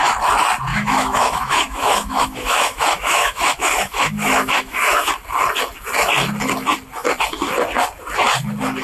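A handheld scalp-exfoliating brush scrubbing through hair against the scalp, a rubbing, scraping sound in quick repeated strokes of about three a second.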